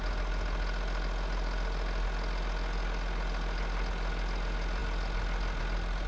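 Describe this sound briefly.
Caterpillar D5N bulldozer's six-cylinder diesel engine idling steadily just after start-up, warming the oil before an oil change.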